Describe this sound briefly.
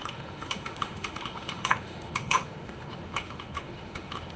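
Steel spoon stirring milk in a glass tumbler, clinking against the glass again and again at an irregular pace.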